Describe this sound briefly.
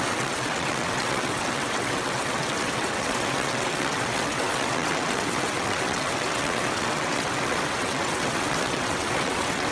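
Steady rain falling on garden foliage and bare ground, an even hiss that holds level throughout.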